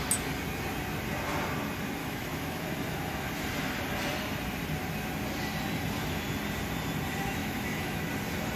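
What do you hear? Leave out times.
Steady rumble and low hum of running shop machinery.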